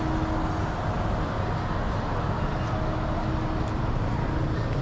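Steady street traffic noise, with vehicle engines running.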